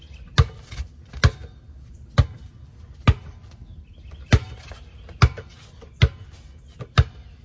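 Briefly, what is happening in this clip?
Basketball being dribbled in a hesitation-dribble drill.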